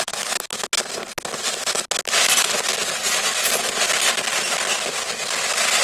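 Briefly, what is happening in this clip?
GB Railfreight Class 66 diesel locomotive, its two-stroke V12 engine running, passing at speed with a freight train of open box wagons. The sound builds with a thin high whine, is loudest as the locomotive goes by.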